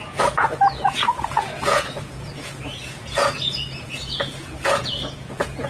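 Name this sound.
chicken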